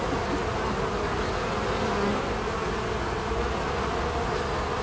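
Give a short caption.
Buckfast honeybees buzzing at the hive entrance: a steady hum of wingbeats from many bees flying in and out.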